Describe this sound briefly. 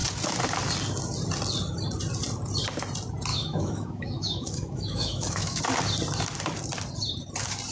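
Dry sand-cement chunks crushed and crumbled by hand: irregular gritty crunches over a steady hiss of loose sand and dust pouring into a plastic tub.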